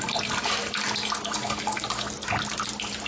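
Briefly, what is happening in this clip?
Kitchen faucet running into a stainless steel sink while a green-cheeked conure bathes under the stream, flapping and splashing, with many small irregular splashes over the flow.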